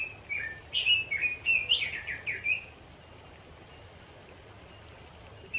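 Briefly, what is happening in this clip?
Red-billed leiothrix (Pekin robin) singing.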